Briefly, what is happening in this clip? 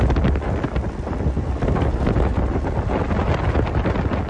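Wind buffeting the microphone of a camera on a moving Vespa scooter at road speed: a loud, rough low rumble with irregular gusts.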